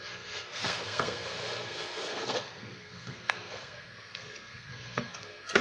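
Cardboard outer sleeve being slid off a boxed gimbal's inner case: a rustling scrape of card on card for a couple of seconds, then a few sharp taps and knocks near the end as the box is handled.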